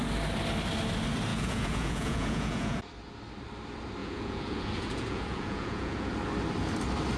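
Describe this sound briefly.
Buses driving past on a road, engine tones and tyre noise rising and falling as they go by, over general traffic.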